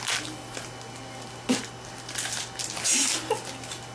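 Plastic lollipop wrapper crinkling and rustling in a few short bursts as it is worked open by hand and mouth, the loudest about three seconds in.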